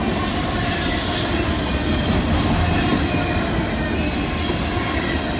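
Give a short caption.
Freight train of intermodal well cars rolling past: a steady rumble and clatter of steel wheels on the rails, with high wheel squeal and a few sharp clanks.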